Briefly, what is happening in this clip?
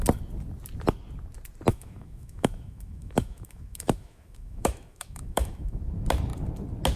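Axe chopping wood.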